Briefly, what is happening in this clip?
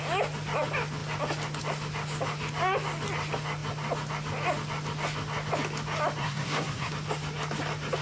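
Newborn flat-coated retriever puppies squeaking and whimpering in short high calls while they nurse.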